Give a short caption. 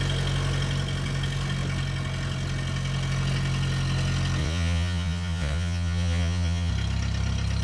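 Propane-fuelled engine of a 1994 Hyster S50FT forklift running steadily.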